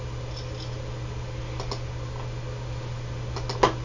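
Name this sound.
computer mouse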